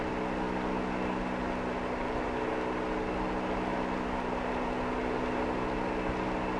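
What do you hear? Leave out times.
Steady radio static from an open air-to-ground communications channel between transmissions: an even hiss with a constant hum of several held tones.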